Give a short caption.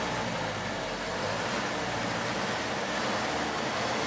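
GAZ-3309 truck's diesel engine idling at about 800 rpm.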